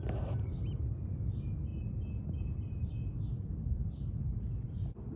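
Small birds chirping, repeated short calls with a few brief whistled notes, over a steady low outdoor rumble.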